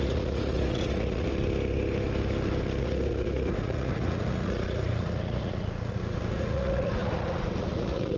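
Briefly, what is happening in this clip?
Realtree RT200 mini bike's 196cc single-cylinder engine, with a custom exhaust and the governor spring tied off, running flat out at a steady high pitch on a top-speed run.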